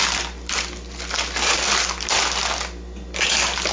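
Plastic grocery bags crinkling as they are handled: a bag of stir-fry peppers and onions is put down and another bag picked up. The crinkling comes in several bursts with short pauses between them.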